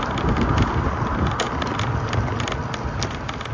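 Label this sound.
traffic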